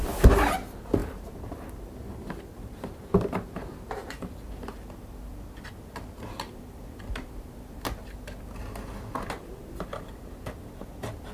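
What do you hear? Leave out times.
Cardboard box being handled: scattered knocks, scrapes and rubbing as it is turned over and set down.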